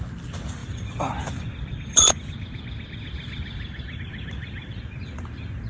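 A single sharp click about one and a half seconds in, over a steady low outdoor rumble and a faint high bird trill.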